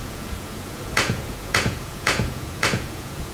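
Five sharp clicks of a computer mouse button, about half a second apart, each press followed by a softer release click, as menu items are deleted one by one.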